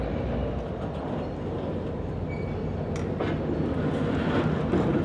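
Freight train's covered hopper cars rolling past on the rails during a switching move: a steady rumble of steel wheels on track, with a few clicks and clanks from about three seconds in, growing a little louder toward the end.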